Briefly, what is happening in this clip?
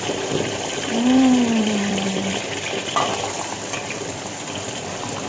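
Shallots, garlic and ginger frying in a steel wok of hot oil: a steady sizzle that slowly dies down as they soften. A metal ladle stirs and knocks against the wok now and then.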